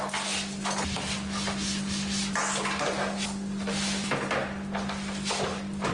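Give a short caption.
A loud, steady low hum.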